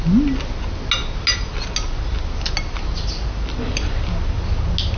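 A handful of scattered light clinks of chopsticks and a metal spoon against the plate and soup bowl while eating, the sharpest about a second in. A low steady hum underlies it.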